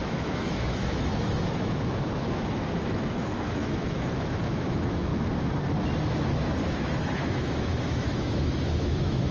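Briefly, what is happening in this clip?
Loaded double-stack container well cars of a freight train rolling steadily past close by: a continuous rumble and rattle of steel wheels on rail.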